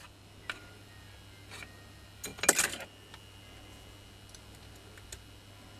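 Light clicks and a short metallic clatter of small parts and a tool being handled in an opened power-tool housing, loudest about two and a half seconds in. A low steady hum sits underneath.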